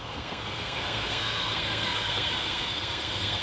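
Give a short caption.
A Berlin U-Bahn train on an elevated steel viaduct approaches and runs past.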